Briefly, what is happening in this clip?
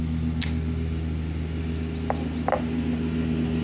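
Metal clinks and taps from a spark-plug socket and spark plugs being handled on a Ford 1.6 L EcoBoost cylinder head as the plugs are pulled and set down.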